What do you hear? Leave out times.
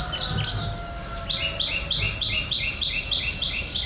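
Songbirds calling.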